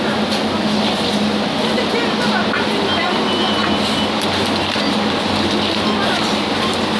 berlin, maybachufer: supermarkt - the city, the country & me: last day in the life of a supermarket
shopping in a supermarket (soundwalk)
the city, the country & me: january 7, 2012
Berlin, Germany